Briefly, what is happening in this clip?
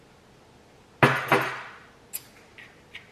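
A glass sauce bottle set down on a table.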